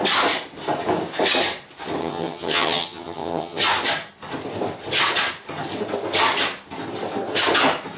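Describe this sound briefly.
No. 4 hand smoothing plane pushed in repeated passes over a rough plank, about eight strokes, each a rasping cut ending in a brighter hiss. The board has a low spot, so the plane cuts only before and after it on each pass.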